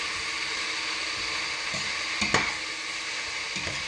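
Shredded red cabbage and onions sizzling steadily in hot oil in a large steel pot, being sweated. A sharp knock comes about two and a half seconds in, and a lighter one near the end.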